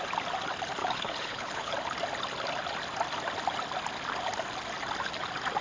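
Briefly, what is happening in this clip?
Small mountain brook of snowmelt water running steadily over rocks, an even babbling rush with no break.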